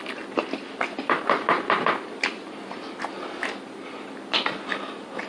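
A person chewing a mouthful of saucy chili cheese fries: soft, wet mouth clicks and smacks. A quick run of about five clicks comes about a second in, and another sharp one near the end.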